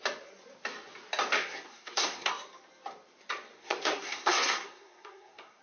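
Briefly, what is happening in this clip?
Metal grilling tools clattering and clinking together as they are rummaged through and pulled out of a drawer. The clatter comes in several bursts.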